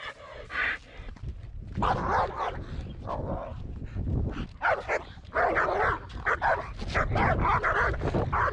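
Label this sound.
dog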